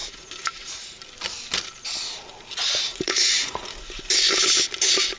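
Dry rustling and scratching in short, irregular bursts, with small clicks, as leaves and live beetles are handled and the beetles are gathered into a clay pot. The bursts are loudest about three seconds in and again near the end.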